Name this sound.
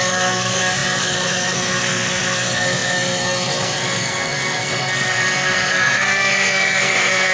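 oscillating tool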